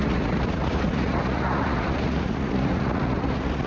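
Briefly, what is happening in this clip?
2016 Honda CB500F's parallel-twin engine accelerating at road speed, under steady wind rush on a helmet camera.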